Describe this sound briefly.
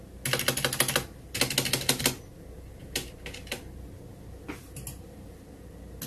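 Logitech G Pro mechanical keyboard with Romer-G switches being pressed.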